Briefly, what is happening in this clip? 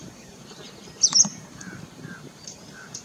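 Many wild birds calling in the background, with short chirps and call notes.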